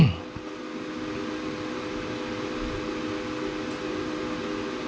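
Glowforge Pro laser cutter's fans running with a steady hum and a few steady tones while the machine readies a job.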